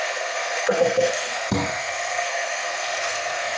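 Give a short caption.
Kitchen tap running steadily into a sink while dishes are washed, a bit noisy.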